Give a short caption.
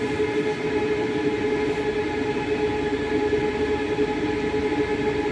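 Moderus Beta MF20AC electric tram running, a steady whine of several even tones from its electric drive over continuous wheel-on-rail rumble.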